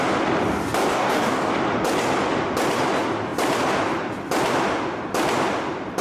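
Gunshots fired at an indoor shooting range: about seven shots, roughly one a second, each followed by a reverberant echo off the range walls.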